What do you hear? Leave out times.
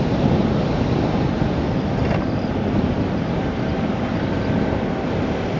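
A car driving along a paved road: steady tyre and wind noise, a low rumble that stays even throughout.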